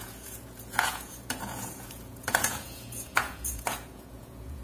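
Metal spoon stirring and scraping raw rice frying in a saucepan, in several irregular strokes with a faint sizzle. The rice was left frying too long and has toasted too dark.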